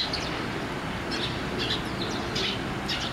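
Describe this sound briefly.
Small birds chirping in short, sharp calls, one at a time or in quick little clusters, scattered over a steady low background hum.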